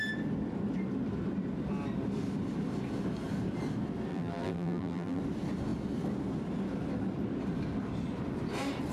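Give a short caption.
White Pass & Yukon Route narrow-gauge passenger train rolling along the mountain grade, heard from aboard: a steady rumble of the cars with scattered wheel clicks and a few brief high squeals from the wheels on the curves.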